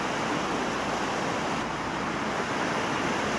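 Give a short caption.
Ocean surf breaking and washing ashore.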